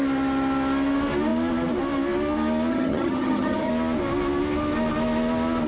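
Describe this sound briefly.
Spiess-tuned VW Golf 16V four-cylinder race engine screaming at high revs, heard from inside the cabin.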